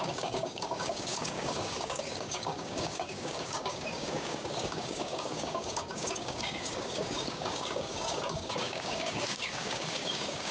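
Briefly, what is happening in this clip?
Horse-drawn riding sulky plow at work: a steady metallic rattle and clanking of the steel plow and harness hardware as the team pulls it through the field, full of small clinks.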